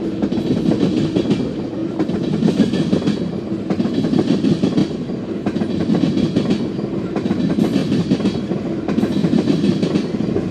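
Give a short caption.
Freight train of tank cars rolling slowly past.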